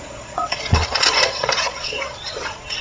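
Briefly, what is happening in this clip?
A ladle stirring thick beetroot payasa in an aluminium pan: soft irregular scraping and clicks.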